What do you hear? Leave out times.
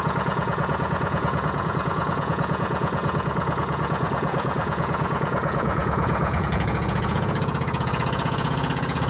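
Small outrigger boat's engine running steadily with a fast, even chugging beat.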